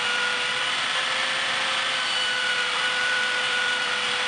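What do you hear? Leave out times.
Makeshift electric belt sander (a converted angle sander) switching on and running with a steady motor whine, its belt grinding the tarnish off a hardened steel knife blade.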